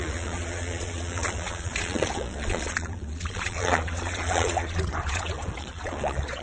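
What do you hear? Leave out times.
Shallow seawater splashing and sloshing around legs wading in from the shore.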